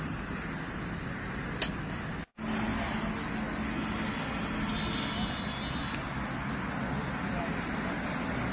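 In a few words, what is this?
background noise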